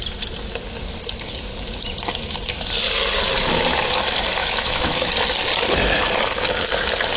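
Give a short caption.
Bacon sizzling in a non-stick frying pan on a Trangia 25 methylated-spirits stove, with fat crackling.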